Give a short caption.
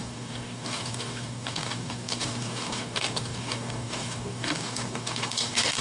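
Trading cards being handled and a foil booster pack wrapper crinkling and tearing open: short scattered bursts of rustling.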